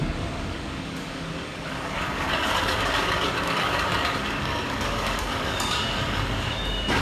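A wheeled steel stand rolls on its casters across a concrete floor, rattling and clattering. It grows louder from about one and a half seconds in, and there is a sharp knock near the end.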